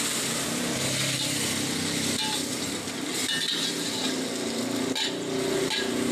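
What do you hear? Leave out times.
Chicken in chilli sauce sizzling in a steel wok while a metal spatula stirs it, scraping and knocking against the pan several times. A low steady drone runs underneath.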